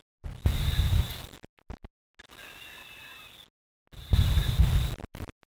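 Two faint breaths into a close microphone, about three and a half seconds apart and each about a second long. Between them, a faint hiss cuts in and out.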